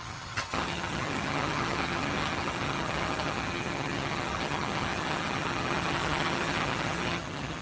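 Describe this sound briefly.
Roadworks noise in several abrupt cuts: construction vehicles and traffic running steadily.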